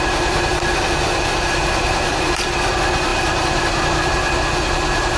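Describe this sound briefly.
Sharp, scattered clicks of a thin screwdriver prying at the housing of a small Mikuni diaphragm fuel pump, about eight in all, over a steady mechanical hum.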